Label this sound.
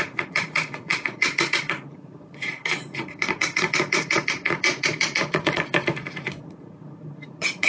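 knife chopping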